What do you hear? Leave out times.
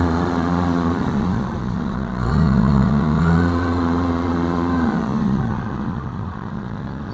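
Kubota tractor's diesel engine running under load as it ploughs a flooded paddy field.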